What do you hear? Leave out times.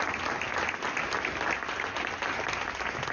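An audience applauding.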